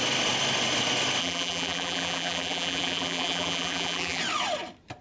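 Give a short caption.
Kambrook food processor motor chopping apple pieces.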